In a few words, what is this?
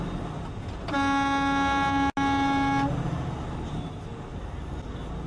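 truck horn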